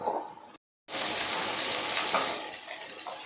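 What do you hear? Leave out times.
Cubed onion and capsicum sizzling in hot oil in a frying pan, stirred with a spatula.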